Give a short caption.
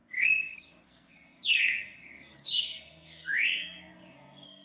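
Caged red-cowled cardinal (galo-de-campina) singing continuously.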